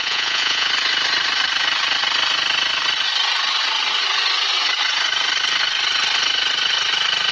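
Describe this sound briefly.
Handheld power hammer running continuously, its bit hammering into tunnel rock.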